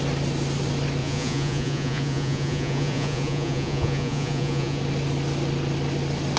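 Car engine idling with a steady, even hum that holds one pitch throughout.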